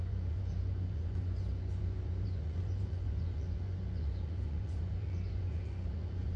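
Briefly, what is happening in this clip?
Engine idling steadily, a low even rumble.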